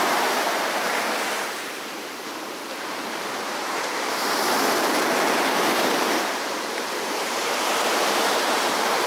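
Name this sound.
ocean waves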